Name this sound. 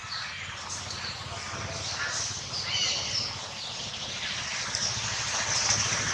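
animal calls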